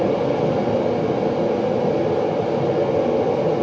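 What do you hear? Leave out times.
Gas-fired foundry furnace burner running with a steady, very noisy roar while it melts cast iron in a graphite crucible.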